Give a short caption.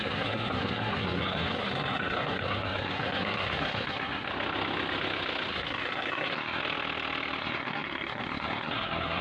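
Belarus tractor's diesel engine running a PTO-driven wheat thresher: a steady engine drone under the thresher's rushing whir.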